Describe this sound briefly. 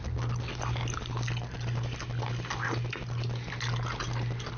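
Close-miked chewing and crunching of baked green-lip mussels, with many small wet clicks and crackles.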